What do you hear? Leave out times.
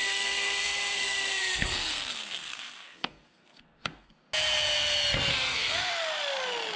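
Corded electric hand drill boring a hole through the steel square tubing of a sawmill log stop.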